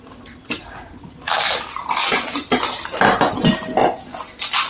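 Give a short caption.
Pani puri being eaten close to the microphone: crisp hollow puri shells cracked open and crunched, with spiced water dripping and splashing and a steel bowl clinking. Short sharp crackles come in clusters.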